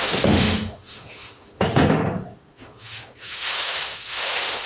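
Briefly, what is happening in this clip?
Irregular rustling and scraping noises from things being handled, in several short bursts.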